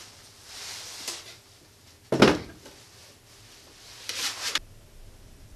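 A large boombox being set down on a desk: one sharp, heavy thump about two seconds in, with rustling as it is handled before and after.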